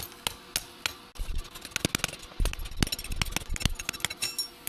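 Chipping hammer knocking slag off freshly laid stick-weld beads on a steel flat bar: a quick, irregular run of sharp metallic taps.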